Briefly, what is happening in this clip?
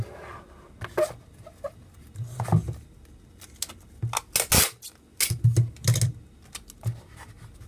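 Clear packing tape pulled off a handheld dispenser and torn off on its teeth, in short scattered rips and clicks.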